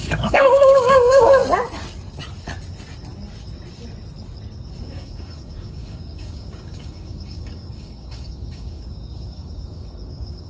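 A dog gives one drawn-out call with a wavering pitch, a little over a second long, near the start. After it a faint, steady high chirring of insects carries on.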